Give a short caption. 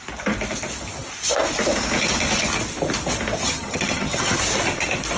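Labrador puppies playing: a quick, irregular patter of paws and claws on a laminate floor, with scuffling in bedding and toys and a few brief puppy noises.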